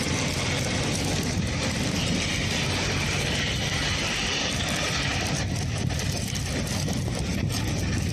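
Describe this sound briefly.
Tram running on its rails, a steady mechanical rumble with scattered clicks and clatter.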